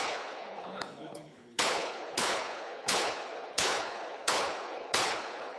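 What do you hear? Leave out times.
Glock 17 9mm pistol firing eight shots.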